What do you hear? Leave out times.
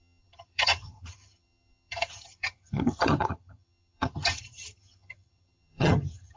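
Stamped-steel pedal support bracket from a 1966 Mustang being handled and turned over on a table. It gives a series of irregular thunks and knocks as the metal hits the tabletop.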